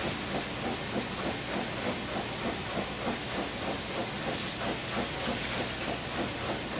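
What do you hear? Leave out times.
A big pot of sundae (Korean blood sausages) boiling hard over a burner, with a steady hiss of flame and steam.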